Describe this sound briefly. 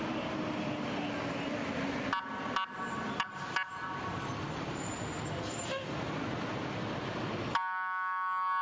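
Fire engine sounding its horn to clear a car that is blocking it.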